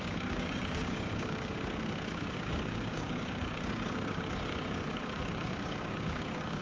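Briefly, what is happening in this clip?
Vintage tractor's engine running steadily under load as it pulls a mounted plough through stubble.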